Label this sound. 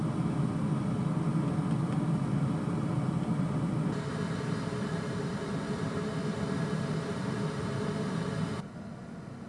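gas burner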